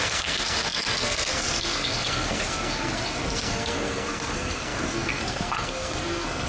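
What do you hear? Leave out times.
Shami patties frying in hot oil: a steady sizzle with small spitting crackles.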